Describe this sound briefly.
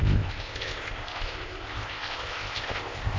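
Wind buffeting an action camera's microphone in gusts, with small waves washing and splashing against the rocks of a breakwater.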